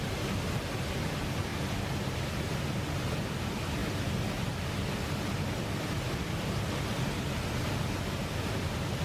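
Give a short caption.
Waterfall pouring over rock ledges into a plunge pool: a steady, full rushing of water with a deep low rumble.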